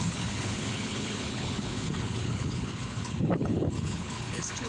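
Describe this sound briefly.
Steady low engine and road noise heard inside a car's cabin as it creeps along slowly.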